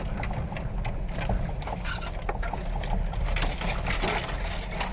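Mitsubishi Pajero driving over a rough dirt track, heard from inside the cabin: a steady low engine and road drone with frequent knocks and rattles.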